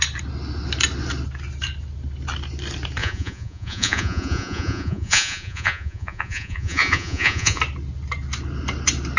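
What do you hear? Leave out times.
Metal and polymer parts of a Hi-Point 995TS carbine clicking and clacking as they are handled and fitted on a table.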